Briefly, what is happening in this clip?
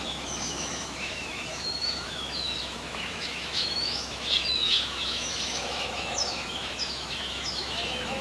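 Several small wild birds chirping and singing: many short chirps and whistled sweeps, some rising and some falling, over faint steady outdoor background noise.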